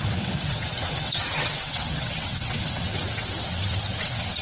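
Potato-stuffed bread rolls deep-frying in hot oil in a kadai: a steady sizzle of bubbling oil with scattered small crackles and pops.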